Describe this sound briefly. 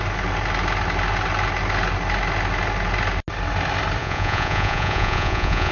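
Steady mechanical drone, like a motor or fan running, with a low hum.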